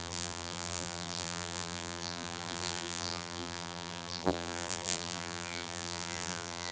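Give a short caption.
Birds chirping and calling faintly in the background.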